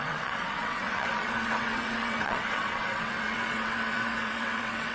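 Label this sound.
blender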